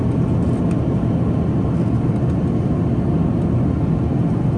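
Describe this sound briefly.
Airbus A330 cabin noise on descent: a steady rush of jet engines and airflow heard from a window seat beside the wing.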